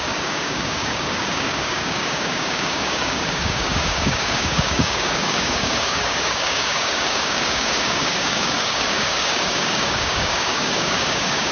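Waterfall pouring steadily through a thick crust of ice, a constant even rush of falling water, with a few soft low bumps about four to five seconds in.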